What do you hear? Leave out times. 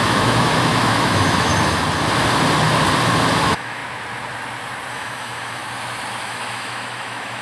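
Steady outdoor street noise with a traffic hum.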